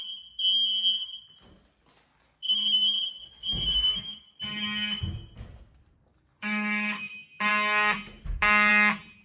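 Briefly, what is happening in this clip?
Fire alarm horns sounding the temporal-three evacuation pattern: three buzzy blasts.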